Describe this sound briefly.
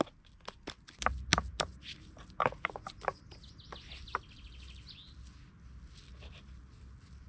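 Knife chopping raw meat into mince on a wooden cutting board.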